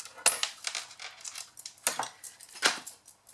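Ribbon being pulled out and handled on a desk: a few short clicks and rustles, the sharpest just under half a second in.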